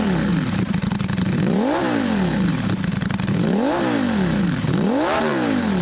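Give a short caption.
Ducati Panigale V4 SP2's 1,103 cc Desmosedici Stradale V4 engine idling steadily on the standing bike, with five sharp throttle blips, each rising in pitch and falling straight back to idle.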